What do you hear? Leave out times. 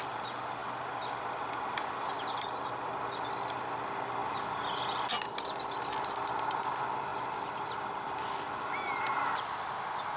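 Small birds chirping and calling in the open, with a few sharp clicks scattered through.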